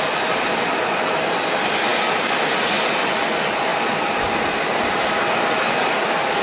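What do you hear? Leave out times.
Airbus A340-300's four CFM56 jet engines at taxi power, a steady rushing hiss with a faint, even whine.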